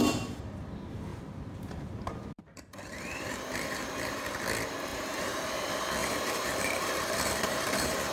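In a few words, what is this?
hand mixer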